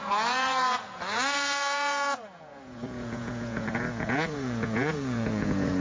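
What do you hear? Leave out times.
Two-stroke mountain snowmobile engines revving in repeated bursts, the pitch climbing and dropping with each throttle blip as a sled works through deep powder.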